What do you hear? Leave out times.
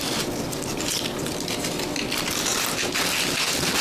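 Artificial flowers and plastic greenery rustling and crinkling as hands push and adjust stems in a centerpiece, in short, uneven rustles.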